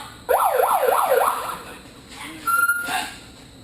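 Siren-like whooping: about five quick rising-and-falling pitch sweeps in a row lasting about a second, followed near the end by a short steady whistle-like tone.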